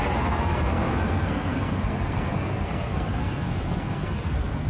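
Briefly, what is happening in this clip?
Road traffic on a multi-lane city street.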